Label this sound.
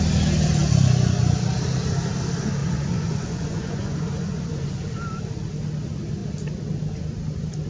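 vehicle engine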